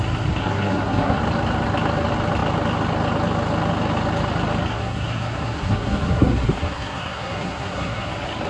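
Small Kubota diesel engine idling steadily, revved briefly about six and a half seconds in, then settling back.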